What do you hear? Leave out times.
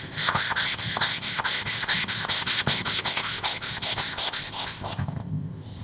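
Wet Magic Eraser (melamine foam) scrubbed back and forth on a wooden tabletop to lift an oily stain.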